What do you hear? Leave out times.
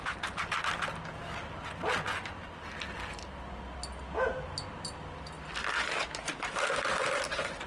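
Crinkling and rustling of a packet and small clicks as whole spices are handled and dropped into a glass jar, with a few short animal calls, like a dog's, in between.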